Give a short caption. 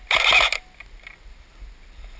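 Airsoft electric rifles firing full-auto bursts.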